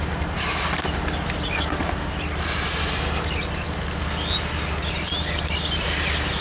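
Bare hands scooping and squeezing wet mud in a waterlogged hole, giving soft squelching, sucking noises with a sharp click just after a second in. Faint bird chirps are heard in the background.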